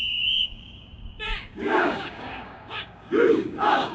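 A drum major's whistle holds one high note and cuts off about one and a half seconds in. Then the marching band yells short calls together, with loud shouts near two seconds and again about three and a half seconds in.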